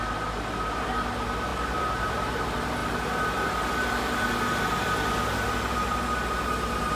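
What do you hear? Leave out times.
Class 158 diesel multiple units pulling away from a platform.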